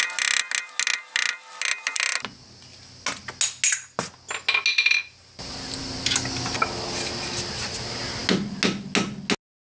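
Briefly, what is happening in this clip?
Rapid metal-on-metal tapping and clicking of a sharpened screwdriver tip worked against a BMW E30's front wheel hub, prying at the dust cap and the axle nut's locking tab; it sounds like a tiny jackhammer. The tapping stops and restarts a few times.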